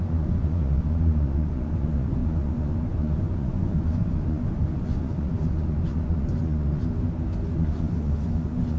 berlin: mergenthalerring - A100 - bauabschnitt 16 / federal motorway 100 - construction section 16: mobile concrete plant
mic in a precast concrete ring, drone of the plant, worker busy with a hose
the motorway will pass through this point
the federal motorway 100 connects now the districts berlin mitte, charlottenburg-wilmersdorf, tempelhof-schöneberg and neukölln. the new section 16 shall link interchange neukölln with treptow and later with friedrichshain (section 17). the widening began in 2013 (originally planned for 2011) and will be finished in 2017.
january 2014